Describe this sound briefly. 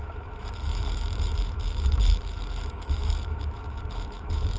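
Steady low rumble of engine, tyre and road noise heard inside the cabin of a manual-gearbox BMW sedan cruising along a road.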